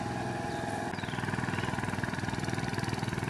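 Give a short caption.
VST Shakti 130 power tiller's single-cylinder diesel engine running steadily as the tiller drags a mud-leveling attachment through flooded paddy mud.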